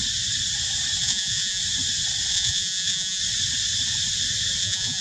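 Steady, high-pitched drone of a cicada chorus, unbroken and unchanging in level.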